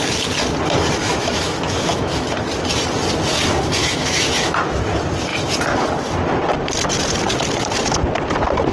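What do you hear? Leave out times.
Blender parts being washed by hand in a plastic basin of soapy water: irregular splashing and scrubbing, with plastic and metal pieces knocking and clinking against each other and the basin.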